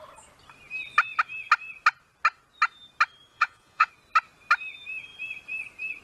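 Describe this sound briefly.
A wild turkey gobbling.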